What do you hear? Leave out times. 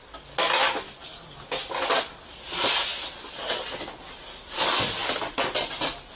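Cut plywood bulkhead panels being shuffled and laid down on plywood sheets: sliding scrapes and several sharp wooden knocks.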